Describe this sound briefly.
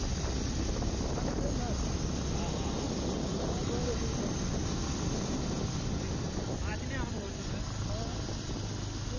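Steady drone of a vehicle's engine and road noise, heard from inside the vehicle as it climbs a winding mountain road.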